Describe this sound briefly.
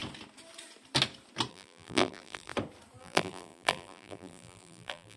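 Plastic car door trim panel being pressed and tapped onto the door by hand, its retaining clips snapping home: about ten sharp knocks and clicks.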